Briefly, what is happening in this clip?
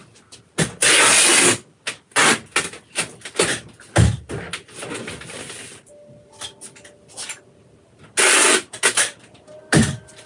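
Hand work at a packing bench: a run of short rasping noise bursts.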